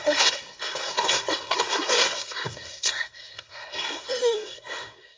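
Wallpaper being clawed and torn from a wall by hand in rough rasping rips, mixed with a girl's panting and a short whimper. It stops about four and a half seconds in.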